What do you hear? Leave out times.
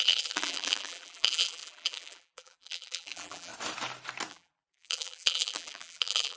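Coins being put into a full piggy bank: metallic jingling and clinking as coins slide and drop in and rattle against the coins already inside.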